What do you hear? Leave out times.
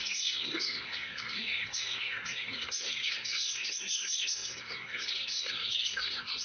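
A cageful of budgerigars chattering and chirping all at once, a dense, unbroken stream of many overlapping high chirps.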